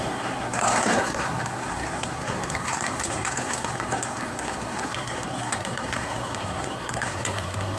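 Light clicks and knocks of hand tools and parts being handled, with a sharper double knock about half a second in and scattered small clicks after.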